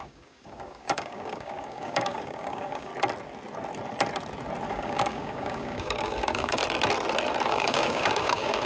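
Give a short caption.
Small plastic balls rolling down plastic rain-gutter chutes, with many sharp clicks and knocks as they strike the gutter walls and joints.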